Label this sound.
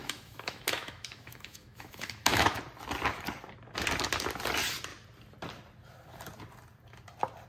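plastic bag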